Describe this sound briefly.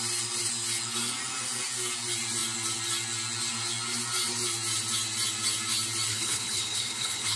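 Electric angle grinder grinding a steel ring, its disc biting into the metal continuously. The motor's whine wavers and dips a little in pitch now and then as the pressure on the work changes.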